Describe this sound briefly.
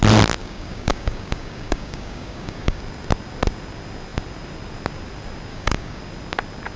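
Steady static hiss with a faint high steady tone, broken by irregular sharp clicks and pops.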